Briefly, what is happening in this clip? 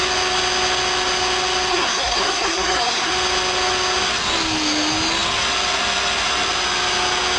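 Emco Unimat SL mini lathe, converted to CNC, running with a steady whine as it turns a metal part.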